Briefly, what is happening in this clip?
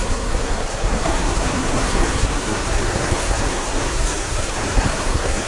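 Ocean swell surging and breaking over rocks into white water, a loud steady wash of noise.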